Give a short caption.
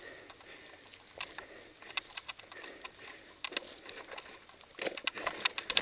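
Mountain bike rolling down a dirt trail: the tyres crackle over dry leaves and grit, with a steady run of small clicks and rattles from the bike.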